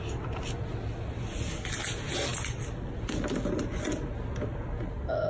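Screwdriver driving a screw into the washing machine's plastic base frame: scattered light clicks and scrapes, with a few sharper ticks in the second half.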